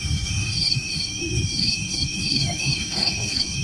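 Night insects, crickets among them, singing faintly: a steady high shrill chorus with a pulsed chirp repeating about twice a second.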